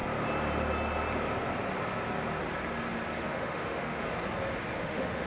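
Steady traffic noise with a low engine hum that swells about half a second in.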